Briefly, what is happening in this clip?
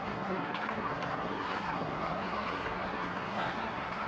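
Wind rushing over the microphone of a camera carried by a runner, with irregular footsteps on a gravel path showing as scattered short clicks.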